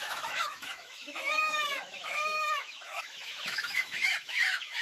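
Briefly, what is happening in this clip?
A flock of native country chickens clucking and squawking in agitation as they are chased and caught by hand.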